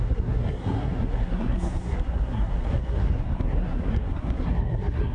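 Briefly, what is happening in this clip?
Large adventure motorcycle riding along a road, heard from the rider's helmet: a steady, loud low rumble of engine and rushing air on the microphone.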